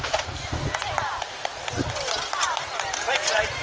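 The low rumble left by a muzzle-loading field cannon's shot, fading over the first second, followed by faint distant voices and a few scattered clicks and knocks.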